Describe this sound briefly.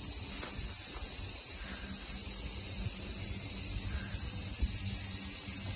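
Steady high-pitched insect chorus in summer greenery, with faint short chirps and ticks here and there.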